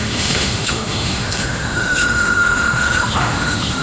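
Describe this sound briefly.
Village chickens calling in the background.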